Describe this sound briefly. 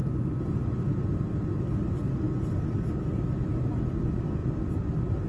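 Jet airliner's engines and airflow heard from inside the passenger cabin: a steady, loud low rumble with a thin steady whine on top.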